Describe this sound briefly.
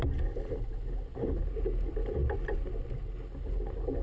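Choppy harbour water slapping against the hull of a boat, with wind buffeting the microphone as a steady low rumble.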